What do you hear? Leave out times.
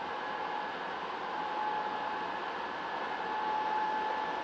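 Kobe City Subway 1000 series car under way, heard from inside: the Hitachi GTO inverter and traction motors whine in several tones that climb slowly as the train gathers speed, over a steady rumble of wheels on rail.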